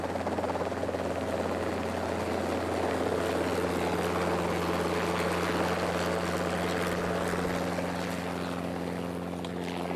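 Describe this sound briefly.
A steady engine drone from a passing craft.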